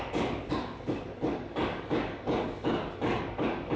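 Rhythmic knocking, about three knocks a second, each a sharp hit with a short ringing tail.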